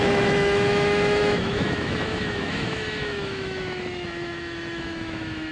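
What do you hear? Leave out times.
2015 BMW S1000RR inline-four engine at racing speed heard from on the bike, with wind rushing over the microphone. The engine note falls slowly as the bike slows for a long corner.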